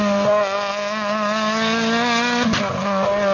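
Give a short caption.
Rally car engines at high revs.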